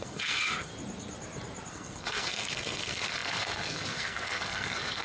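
Thin lentil water being poured from a tilted pan into a steel bowl, starting about two seconds in as a steady splashing stream: excess water is being drawn off the boiling masoor dal. Before it, about half a second in, there is a brief loud noise.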